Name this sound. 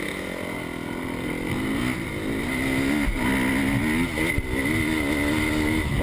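motocross bike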